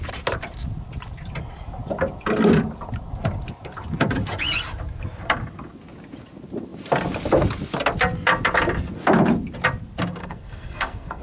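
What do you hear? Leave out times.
A hooked redfish being fought from a small fishing boat: irregular knocks, splashes and handling noises.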